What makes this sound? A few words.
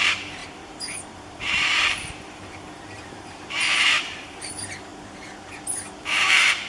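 cockatoo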